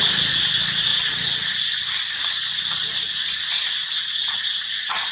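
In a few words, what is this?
insects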